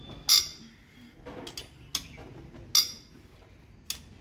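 Sharp metallic clicks from a long socket wrench tightening the cylinder head bolts of a diesel engine. There are about six clicks at uneven spacing, the loudest about half a second in and another about three seconds in.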